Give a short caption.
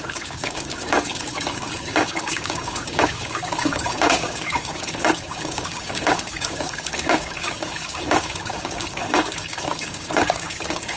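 Water trickling steadily through a miniature waterfall made of PVC pipe.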